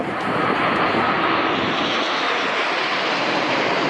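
Nine BAE Hawk jet trainers passing overhead in close formation. Their Rolls-Royce Adour turbofans make a steady jet roar that swells right at the start and then holds.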